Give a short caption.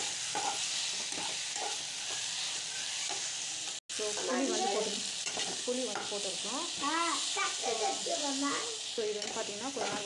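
Pirandai stems, onion, dal and chopped tomatoes sizzling in hot oil in a pan while a metal spatula stirs and scrapes them, with squeaky scrapes of the spatula across the pan. This is the frying of the base for a chutney.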